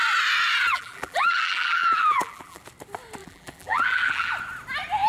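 Two girls screaming loudly while running: several long, high-pitched screams, with short quieter gaps between them.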